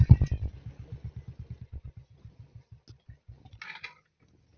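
Motorcycle engine running with an even low beat of exhaust pulses, about ten a second, fading away over about four seconds.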